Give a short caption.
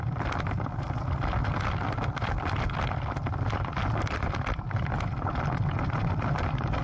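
Wind rushing over the microphone of a camera riding along on a moving bicycle, with the rattle of tyres and frame rolling over a rough dirt trail, heard as many small irregular clicks and knocks.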